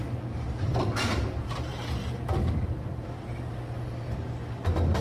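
Bowling alley machinery hum with three sudden knocks that fade quickly, about half a second in, near the middle, and loudest near the end: bowling balls clunking in the ball return.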